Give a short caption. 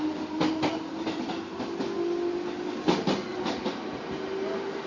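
Traction motor whine of a JR 205 series electric train heard from inside the motor car, a single tone rising slowly in pitch as the train accelerates. Wheels clack over rail joints several times, some in quick pairs. This is the motor sound of a train type being phased out of service.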